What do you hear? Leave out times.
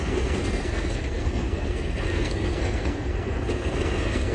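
Freight cars loaded with trash containers rolling steadily past close by: a continuous rumble of steel wheels on rail with a clickety-clack as the wheels cross rail joints.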